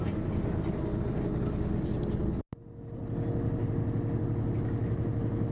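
Inside a moving bus: steady engine and road rumble. About halfway through the sound cuts out for a split second, then the rumble returns with a steady hum.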